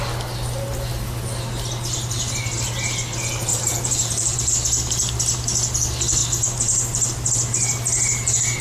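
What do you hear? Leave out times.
Birds chirping in short repeated series.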